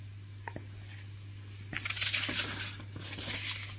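Old paper instruction booklets rustling and crinkling as they are handled by hand, in two bursts starting about two seconds in.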